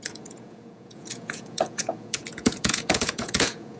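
Keystrokes on a computer keyboard as a terminal command is typed: a couple of isolated taps, then a quick run of keystrokes in the second half, the last ones the loudest.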